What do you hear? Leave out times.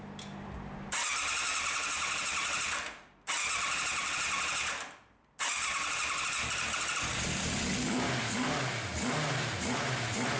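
Four-cylinder motorcycle engine with four carburettors being started on the button.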